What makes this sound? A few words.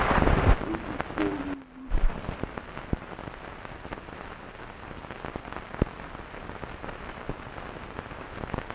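crackle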